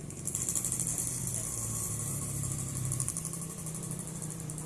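An engine idling steadily, its low hum wavering slightly in pitch. A high, rapidly pulsing buzz joins about half a second in.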